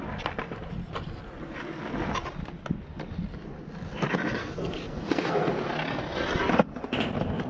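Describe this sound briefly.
Skateboard rolling across a concrete skatepark: a continuous gritty roll of the wheels.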